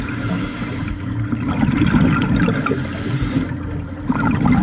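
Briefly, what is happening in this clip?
Scuba diver breathing through a regulator underwater.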